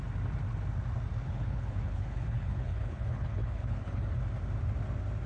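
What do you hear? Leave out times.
Pickup truck driving along a gravel road, heard from the open back: a steady low engine and tyre rumble, with wind buffeting the microphone.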